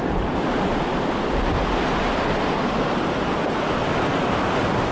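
Ocean surf washing in a steady rush, with wind buffeting the microphone.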